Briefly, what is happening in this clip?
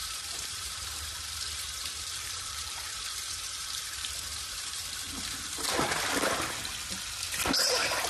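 Water running steadily.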